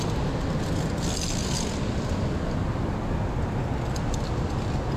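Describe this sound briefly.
Via ferrata climbing gear clinking and jingling now and then.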